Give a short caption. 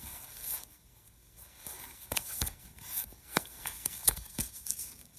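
Handling noise: rustling of a fabric mermaid tail being moved about, with scattered soft knocks and clicks.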